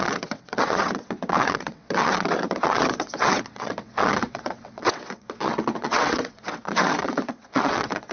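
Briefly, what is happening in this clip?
Footsteps crunching through crusty, frozen snow: a long, regular series of sharp crunches.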